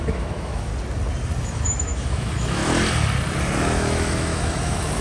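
Street traffic: a motor vehicle passes about three seconds in, and its engine note climbs briefly as it pulls away, over a steady low rumble.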